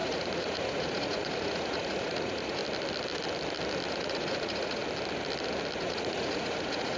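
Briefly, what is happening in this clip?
Heavy wind rush on a motorcycle-mounted camera's microphone, with a Buell 1125R's V-twin engine running steadily underneath at cruising speed.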